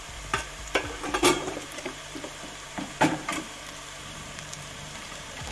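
Chopped onions and garlic frying in oil with turmeric and chilli powder just added, sizzling steadily. A metal slotted spatula scrapes and knocks against the pan a few times, loudest about one and three seconds in.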